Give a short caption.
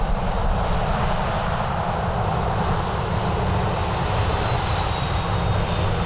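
Aircraft engines running steadily.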